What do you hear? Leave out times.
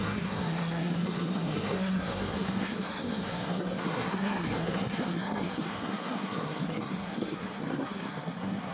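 Steady motor-vehicle engine noise, a low rumble that rises and falls in strength.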